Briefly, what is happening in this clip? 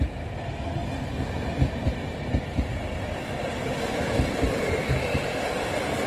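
PKP Intercity passenger coaches rolling past, their wheels clacking over rail joints in irregular knocks, often in close pairs, over a steady rumble.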